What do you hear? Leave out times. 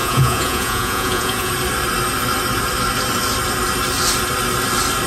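Bathroom tap running steadily into the sink, with short faint scraping strokes of a straight razor through lather and stubble. A few light clicks.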